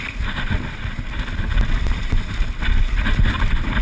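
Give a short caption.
Mountain bike descending a dirt and gravel trail at speed: wind buffeting the handlebar camera's microphone over tyre rumble, with scattered clicks and clatter from bumps in the track.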